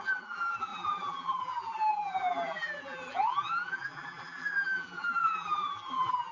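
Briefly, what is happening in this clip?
Several emergency-vehicle sirens on passing fire trucks and ambulances sounding at once.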